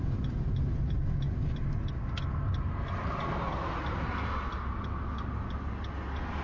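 A car heard from inside the cabin pulling out at a junction and picking up speed, engine and tyre noise rising from about three seconds in. Over it the turn-signal indicator ticks about twice a second.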